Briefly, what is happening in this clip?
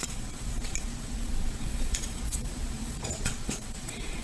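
Lego bricks clicking as they are handled, fitted together and pulled apart: irregular small, sharp plastic clicks, a few of them louder.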